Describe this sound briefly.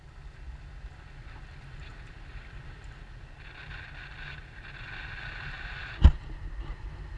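Car driving along a narrow park road: steady tyre and engine noise with wind on the microphone.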